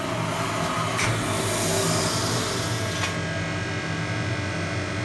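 Hydraulic elevator power unit with a new OMAR valve block running: a steady mechanical hum from the pump motor, with a click about a second in and a hiss that stops about three seconds in.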